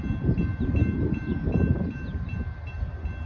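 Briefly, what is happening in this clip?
Railroad crossing signal bell ringing steadily and quickly over the low rumble of an approaching diesel freight train.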